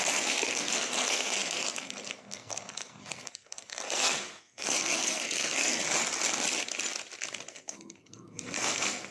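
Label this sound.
plastic bag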